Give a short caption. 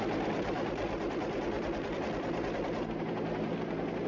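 UH-1 Huey helicopter running close by, a steady heavy rotor and turbine noise.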